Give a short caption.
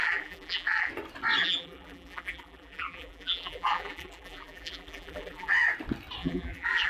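A flock of house crows cawing, many short harsh calls coming in irregular clusters, with quieter calls in between.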